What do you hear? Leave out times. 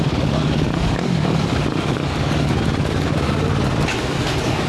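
Many enduro motorcycle engines running together in a steady drone.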